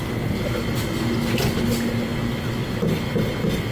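A fish knife knocks three times in quick succession on a plastic cutting board, about three seconds in, as it cuts into a gizzard shad, over a steady background hum.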